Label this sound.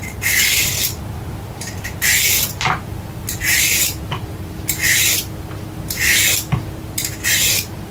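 vegetable peeler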